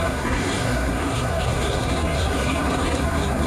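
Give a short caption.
Geese and ducks calling in a park.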